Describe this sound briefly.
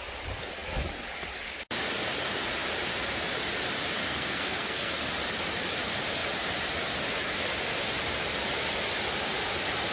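Flowing water rushing steadily.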